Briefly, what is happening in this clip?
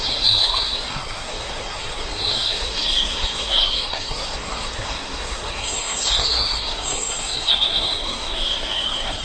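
European robin singing.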